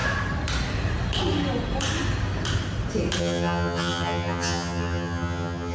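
Low voices with a run of sharp taps, roughly one every half second to second, each ringing briefly, over a steady low hum.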